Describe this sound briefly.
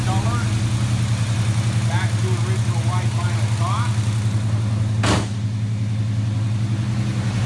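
1973 Plymouth Scamp's V8 engine idling steadily.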